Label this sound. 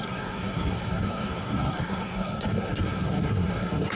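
oil seal installation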